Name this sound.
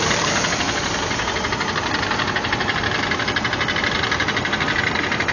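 drone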